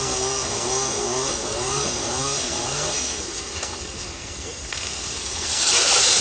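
Chainsaw cutting through a sao tree limb, its engine pitch rising and falling under load before dying away about three seconds in. Near the end comes a loud, short rushing crash of leaves and branches, the cut limb falling.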